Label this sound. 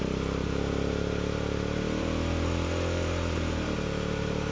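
motorcycle engine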